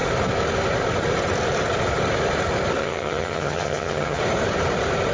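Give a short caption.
Vevor 5 kW diesel air heater running steadily on its highest setting, level 6, with its glow plug now off and the burner running on its own: an even, unbroken blowing noise from its combustion and air fans.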